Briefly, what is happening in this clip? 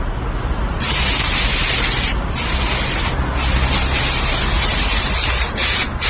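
Aerosol spray-paint can hissing in several bursts with short gaps between them.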